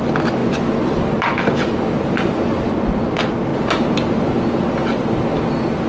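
Metal kitchen tongs clicking as grilled onions are laid onto sausages in buns: four sharp clicks between about one and a half and four seconds in, with a few fainter ones, over a steady low room hum.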